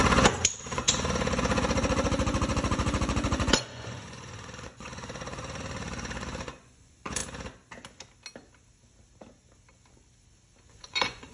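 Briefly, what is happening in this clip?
Pneumatic air hammer rattling against a truck driveshaft yoke to drive out the bearing cup of a rusted universal joint.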